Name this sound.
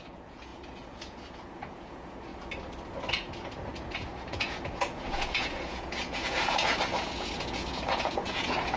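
plastic handling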